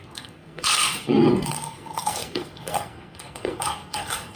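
Close-up eating sounds: a crisp kerupuk cracker bitten into with a sharp crunch about a second in, followed by crunchy chewing and wet mouth sounds of rice eaten by hand, with a brief hum of appreciation.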